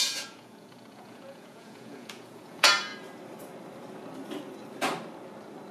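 Kitchen utensil clatter: three sharp clanks of a metal ladle and dishware, the second with a brief metallic ring.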